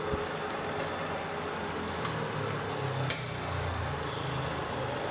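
Milling machine running steadily while machining a long metal speargun rail, with two sharp metallic clinks about a second apart, the second louder.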